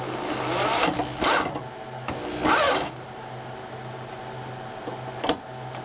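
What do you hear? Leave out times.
Electric hand drill spinning the cutter-wheel shaft of a converted paper shredder, a steady motor whir.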